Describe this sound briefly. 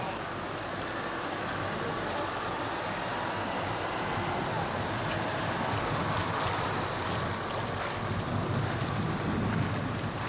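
Waterfront ambience: a steady wash of wind and water noise, with gusts of wind hitting the microphone in the later part.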